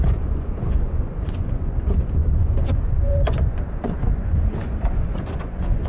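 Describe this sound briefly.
Footsteps on wooden boardwalk planks at a steady walking pace, with wind rumbling on the microphone.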